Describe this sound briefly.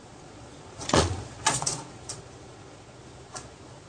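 A woodpecker pecking and knocking at a window grille.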